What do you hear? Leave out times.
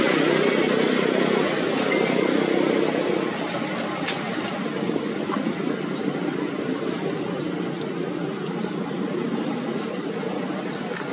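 Insects calling in the trees: a steady high-pitched buzz.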